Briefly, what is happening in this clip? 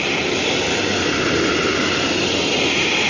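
Vacuum cleaner running with a steady rushing noise.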